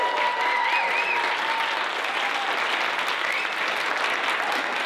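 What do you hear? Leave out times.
A room full of people applauding, steady dense hand-clapping throughout.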